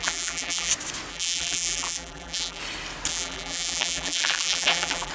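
Paper instruction booklet being handled and its pages turned, with several short rustles and crinkles. The loudest flurry comes about four and a half seconds in.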